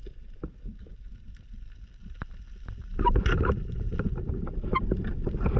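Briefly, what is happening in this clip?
Muffled underwater noise picked up through a diver's camera housing: water swishing and bumping against it, with dull knocks.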